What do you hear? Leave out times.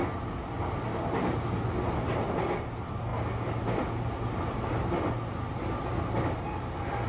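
Sotetsu 20000 series electric train, with Hitachi hybrid SiC VVVF drive, running at speed, heard inside the passenger car: a steady low rumble of wheels on rail with scattered rail-joint clicks.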